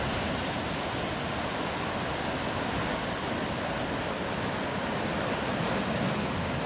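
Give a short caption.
Surf breaking and churning against rocks, a loud, steady rush of white water with no let-up.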